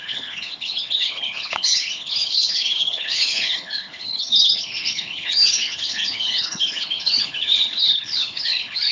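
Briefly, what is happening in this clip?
Caged canaries singing: long, rapid warbling trills and chirps.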